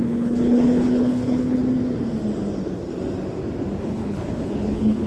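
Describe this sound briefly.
Otokar city bus howling.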